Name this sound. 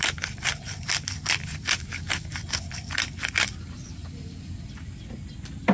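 pepper mill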